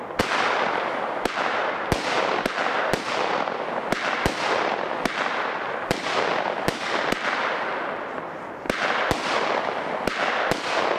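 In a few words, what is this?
fireworks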